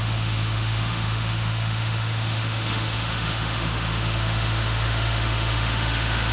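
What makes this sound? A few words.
gravel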